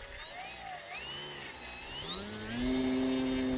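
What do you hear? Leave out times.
Fun Cub RC plane's electric motor and propeller whining close up. The pitch glides up and down with the throttle.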